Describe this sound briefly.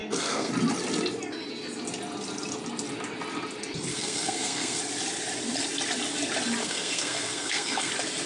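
Kitchen tap water running into a stainless steel pot of boiled udon as the noodles are rinsed and drained in the sink. The water runs in two long spells, broken by a few sharp clinks of the pot.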